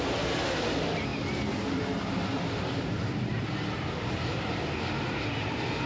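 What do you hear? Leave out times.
A field of dirt late model race cars' V8 engines running loud and continuously at racing speed, the engine notes rising and falling as cars go past.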